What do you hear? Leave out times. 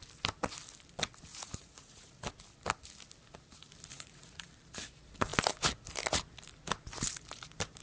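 Slime being stretched and kneaded by hand, making sticky crackling clicks and pops.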